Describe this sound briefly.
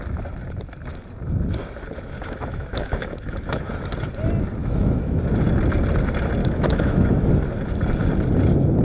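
Mountain bike descending a dirt trail at speed, heard from a helmet camera: wind rumbling on the microphone over tyre noise on the dirt, with many scattered clicks and rattles from the bike and trail debris.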